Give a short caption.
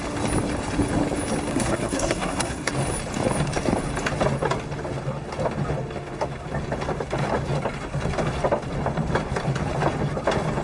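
Horses' hooves clip-clopping amid dense clattering, as of a horse-drawn carriage on the move.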